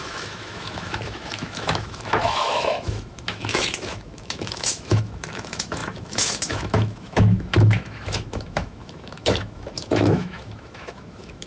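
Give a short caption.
Hands pulling, stretching and squeezing thick orange slime, giving irregular crackles and sticky pops.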